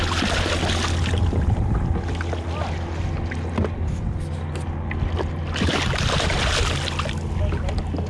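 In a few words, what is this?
water splash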